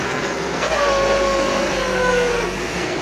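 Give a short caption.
Mahindra 475 DI tractor's diesel engine labouring under heavy load in soft mud.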